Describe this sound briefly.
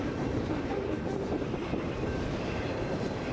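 Intermodal freight train's cars rolling past at speed across a grade crossing: a loud, steady rumble and rattle of wheels on rail, with thin steady high tones riding over it for most of the time.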